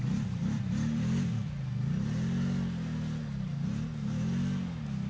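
ATV engine revving up and down in repeated short surges as the quad's large lugged mud tires spin and churn through a deep, water-filled mud rut.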